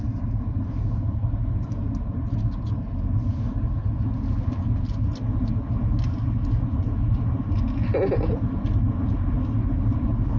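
Steady low rumble of a car heard from inside the cabin, with faint ticks and one brief sharper sound about eight seconds in.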